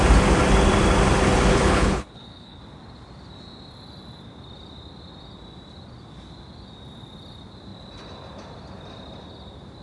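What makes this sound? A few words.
train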